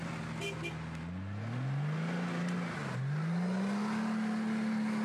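Off-road 4x4's engine running, revving up about one and a half seconds in, dropping briefly, then revving up again and holding at high revs.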